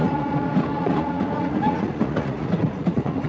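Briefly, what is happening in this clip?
A steam locomotive running by, its noise building.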